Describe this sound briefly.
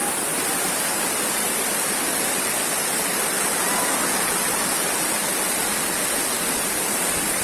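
Waterfall cascading down a stepped rock face: a steady, unbroken rush of falling water.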